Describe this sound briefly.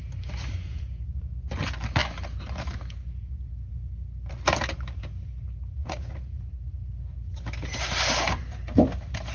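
Handling noise from a cardboard VHS slipcase and its plastic cassette.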